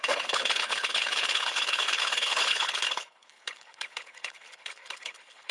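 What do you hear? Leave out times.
Cockroach robot running: its small electric gear motors whine and its roller-chain drive rattles, with dense rapid clicking as the spoked wheel-legs turn. The clatter starts quieter, grows loud and busy for much of the time with a couple of abrupt breaks.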